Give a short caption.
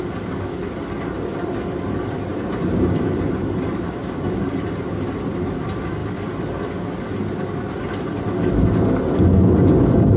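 Steady rain with a long roll of thunder.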